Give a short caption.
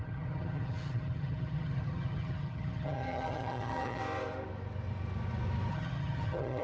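Freight train led by BNSF diesel locomotive 7401 sounding its multi-chime air horn as it passes.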